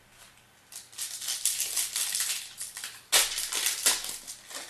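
Foil wrapper of a Panini Prizm basketball card pack crinkling as it is torn open by hand, with a sudden loud tear a little over three seconds in.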